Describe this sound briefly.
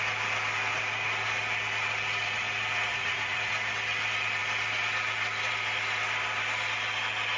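New Holland 8080 combine harvester running steadily while cutting and threshing grain: a constant engine drone mixed with the whir and rattle of its threshing machinery.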